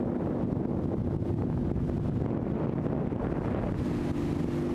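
Tow boat's engine running at a steady drone while pulling a kneeboarder, over wind buffeting the microphone and rushing water. The engine hum comes through more strongly about four seconds in.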